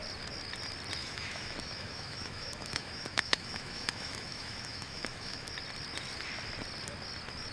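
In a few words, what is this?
campfire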